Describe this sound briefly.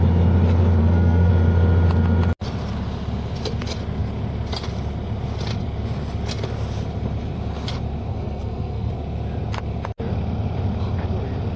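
Mini excavator engine running steadily, a loud low hum.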